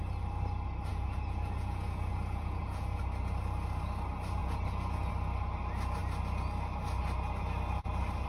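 Boat's inboard engine running steadily, a low hum.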